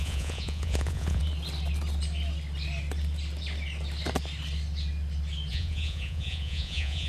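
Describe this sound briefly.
Wild birds chirping and calling.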